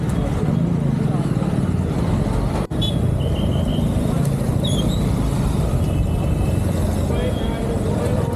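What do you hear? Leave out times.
Steady engine and road rumble from riding in traffic.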